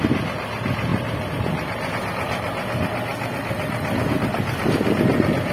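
Scania 94D 260 truck's diesel engine running as the truck drives slowly past, a steady low rumble that grows louder about two-thirds of the way through as it comes closest.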